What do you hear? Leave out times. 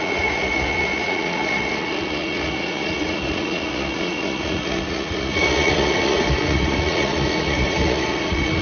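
Electric colloid mill grinding peanuts into peanut butter, its motor running with a steady high whine over a hum.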